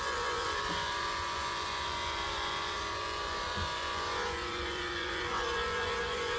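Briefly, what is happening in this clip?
Electric dog-grooming clipper running with a steady hum while cutting through a poodle's long tail hair.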